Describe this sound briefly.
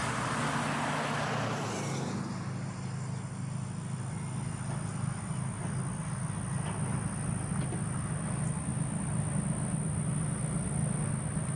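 Diesel switcher locomotive's engine running steadily as it moves a train of covered hopper cars.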